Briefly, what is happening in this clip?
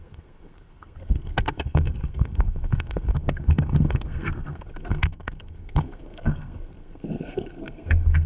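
Muffled underwater sound from an action camera held under river water.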